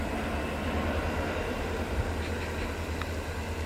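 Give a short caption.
A two-car Mugunghwa-ho train hauled by a diesel locomotive is running away along the track, a low rumble that slowly fades.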